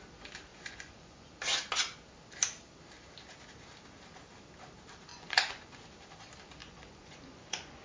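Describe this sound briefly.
Small metal palette knife and thin plastic stencil being handled on a painting board: scattered clicks, taps and short scrapes.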